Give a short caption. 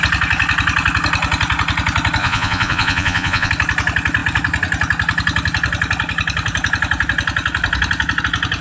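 Two-wheel hand tractor's single-cylinder diesel engine running steadily with a fast regular chug as it ploughs wet paddy mud.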